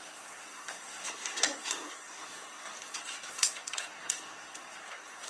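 LED strip tape being fed into an empty glass fluorescent tube: faint scraping and rustling of the strip against the glass, with a few short clicks around one and a half and three and a half seconds in.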